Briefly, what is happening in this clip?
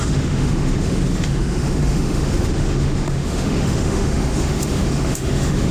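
Cabin noise of a Boeing 777-200ER rolling on the ground just after landing: a steady low rumble of engines and landing gear, with scattered small clicks and knocks.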